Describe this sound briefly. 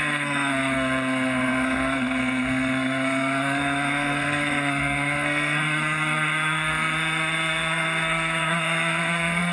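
Yamaha YZ85 two-stroke single engine in a Honda RS125 road-racing bike running hard on track. Its pitch climbs.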